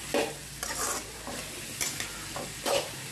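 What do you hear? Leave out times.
Metal spatula stirring and scraping diced chayote around an aluminium kadai, in repeated uneven strokes, over a light sizzle of the vegetables frying in oil with onions.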